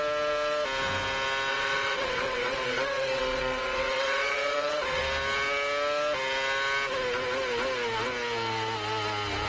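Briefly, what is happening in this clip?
Formula 1 V8 racing engine running at very high revs through the gears.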